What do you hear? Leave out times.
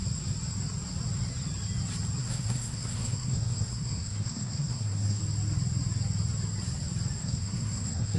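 Steady chorus of insects in the forest, a continuous high-pitched drone in two unbroken bands, over a low steady rumble of background noise.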